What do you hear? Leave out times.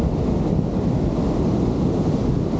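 Breaking surf and foamy wash in shallow water, a steady rush with the hiss swelling as each wave rolls in, while strong wind buffets the microphone with a low rumble.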